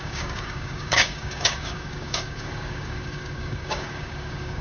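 A concrete mixer truck runs steadily with a low rumble while wet concrete is poured. Four short, sharp knocks and scrapes of shovels working the concrete stand out above it, the loudest about a second in.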